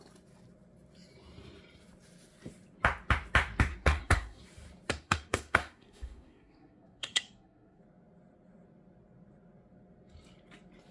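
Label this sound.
dog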